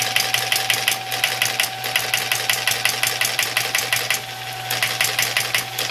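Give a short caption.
Homemade model hit-and-miss flywheel engine firing regularly while an electric motor turns it by a belt.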